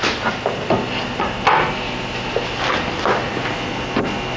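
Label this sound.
hammer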